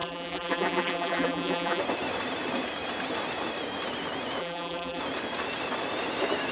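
JR 201 series electric train running, heard from the driver's cab: a steady rumble of wheels and rail, with a thin wavering high whine over it and a few faint clicks.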